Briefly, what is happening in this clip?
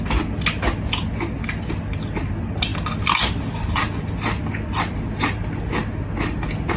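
A person chewing a tortilla chip dipped in guacamole: a run of small, crisp crunches.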